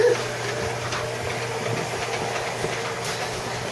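Small battery-powered toy train running on its track, a faint steady motor hum that stops near the end. A turn in the track is too tight for it, in the adults' view.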